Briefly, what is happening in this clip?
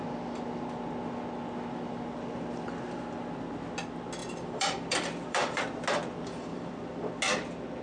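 Metal spatula clinking and scraping against a skillet and a plate as cooked burger patties are lifted out of the pan.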